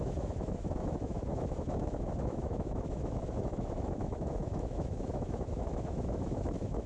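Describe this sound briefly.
Steady road and wind noise of a car being driven, an even low rumble with no changes.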